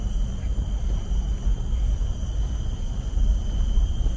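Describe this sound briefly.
Steady insect chorus: several high, unbroken tones that hold throughout, over a low rumble.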